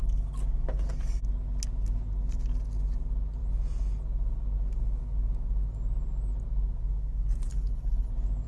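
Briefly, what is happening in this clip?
Close-miked chewing and biting of French fries and macaroni and cheese, with scattered short mouth clicks, over a steady low rumble inside the car cabin.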